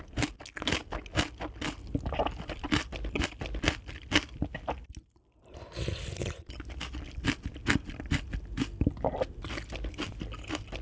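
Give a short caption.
Close-up crunching and chewing of freshly made green onion kimchi, with many irregular crisp bites and a few brief pauses.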